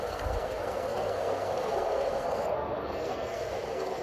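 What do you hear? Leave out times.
Model train running on its track.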